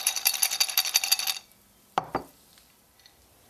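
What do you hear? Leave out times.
Old coins clinking and sliding against each other and against metal in several short bursts as they are handled and tipped out.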